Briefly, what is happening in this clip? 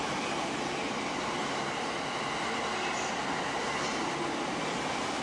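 E657 series electric train running through a station at speed without stopping: a loud, steady rush of wheels on rail and running gear, with a few short clicks from the wheels going over rail joints.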